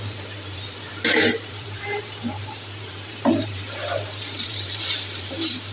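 Wooden spatula stirring and fluffing cooked rice in a metal kadai, with two sharp knocks about a second and three and a half seconds in.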